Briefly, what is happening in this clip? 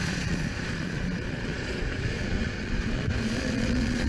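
Jet ski engine running under way, with water spray and wind rushing over the camera's microphone.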